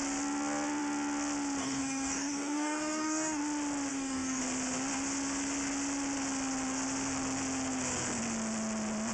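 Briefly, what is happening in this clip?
Motorcycle engine at racing speed heard from a camera mounted on the bike, loud and continuous with a steady rush of wind.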